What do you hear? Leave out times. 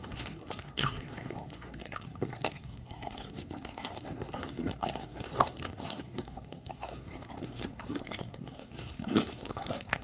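Close-miked chewing of a fast-food sandwich and fries: wet mouth sounds and smacking.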